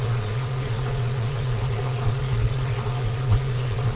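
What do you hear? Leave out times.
Low steady electrical hum with a faint hiss, and a few faint ticks.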